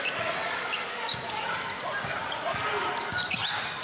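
A basketball dribbled on a hardwood gym floor, with short high sneaker squeaks and a steady background of crowd voices in the arena.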